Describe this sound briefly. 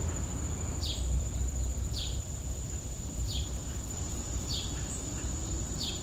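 Summer insect chorus.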